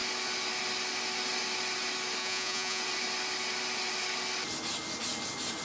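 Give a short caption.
Belt grinder running with a steel chopper blade held against the moving belt, grinding the blade in a series of short cut-together passes over a steady motor hum.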